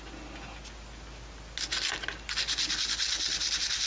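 Toothbrush scrubbing a small die-cast toy-car part in soapy water. It is quiet for the first second and a half, then a brief scrub, then rapid back-and-forth strokes, about eight a second, from about two and a half seconds in.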